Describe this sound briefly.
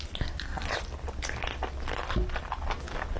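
Close-miked eating.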